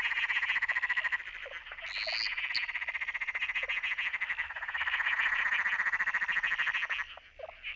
Enoggera Reservoir QLD, Australia - Amphibious Opera
Various frogs calling in the evening.